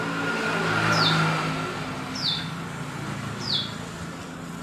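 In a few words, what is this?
songbird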